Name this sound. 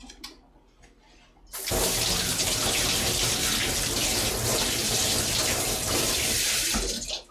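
water tap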